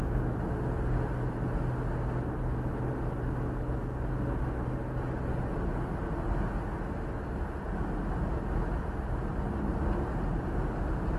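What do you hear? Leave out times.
Steady road noise of a car driving along: a low rumble of tyres and engine.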